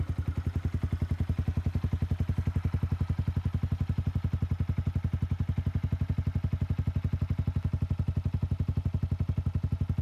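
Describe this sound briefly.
Yamaha YZF-R15 V3's single-cylinder engine, breathing through an aftermarket Akrapovic slip-on exhaust, idling steadily just after starting.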